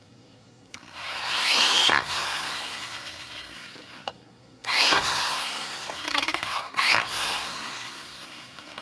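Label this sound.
electric drill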